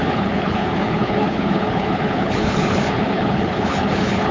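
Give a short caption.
A steady machine hum, like a small fan or motor running, with a few short soft hisses.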